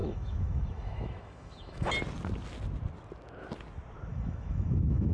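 A golf driver striking a teed-up ball: one sharp click with a short metallic ring about two seconds in, over faint low outdoor background noise.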